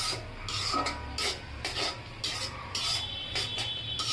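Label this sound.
spatula in wok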